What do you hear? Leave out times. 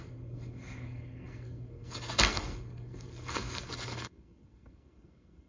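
Nylon cat play tunnel rustling and crinkling in several bursts as a cat moves and pounces inside it.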